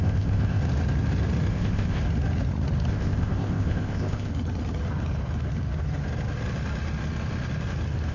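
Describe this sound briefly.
Motorcycle engine running steadily at low speed, a constant low drone with road noise and no change in pace.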